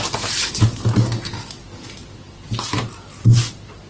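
Paper notebook pages rustling as the notebook is flipped shut. Then a few soft knocks of it and cloth being handled on a wooden table, the loudest a little past three seconds in.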